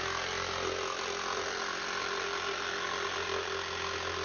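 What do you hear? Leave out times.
Corded Craftsman jigsaw cutting a hole through an RV ceiling into the air-conditioning duct.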